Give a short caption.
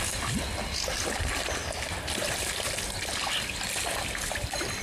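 Small stream trickling around a wading angler, with irregular splashes as a hooked trout is played toward the net.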